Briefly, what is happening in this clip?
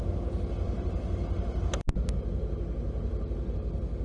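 Amtrak California F59PHI diesel locomotive running, a steady low rumble with a throbbing pulse.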